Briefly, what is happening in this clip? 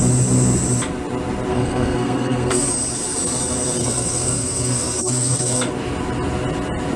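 Ultrasonic cleaning tank with submerged stainless-steel transducers running, giving a steady high whine over a low hum.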